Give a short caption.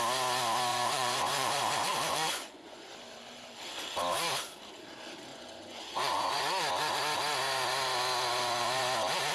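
Gasoline chainsaw cutting into the base of a standing tree trunk at full throttle, its pitch wavering under load, with a few short breaks.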